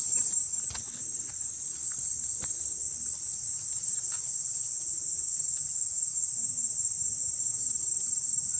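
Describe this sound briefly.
Insects trilling outdoors: a steady high-pitched insect chorus that pulses in level.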